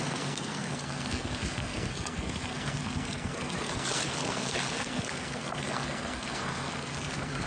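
Small sea waves washing and splashing against shoreline boulders, with wind noise on the microphone.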